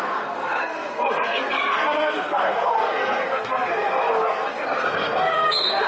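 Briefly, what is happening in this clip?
Background chatter: several voices talking over one another at once, none of them standing out.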